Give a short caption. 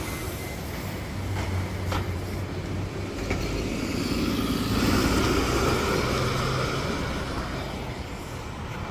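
City transit bus engines on a downtown street.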